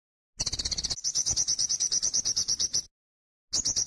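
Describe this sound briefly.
Olive-backed sunbird singing high, rapid trills.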